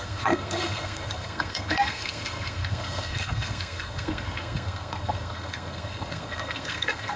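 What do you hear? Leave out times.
Stainless-steel vacuum flask being handled and opened.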